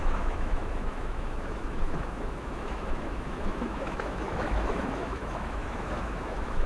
water, port andratx
sea-water near the harbour of port andratx